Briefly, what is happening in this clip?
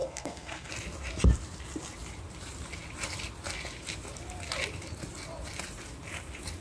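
Hamsters shifting about in dry wood-shavings bedding.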